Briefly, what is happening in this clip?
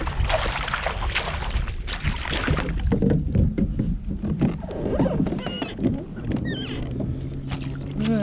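Water splashing as a hooked largemouth bass is reeled in to a fishing kayak and scooped into a landing net.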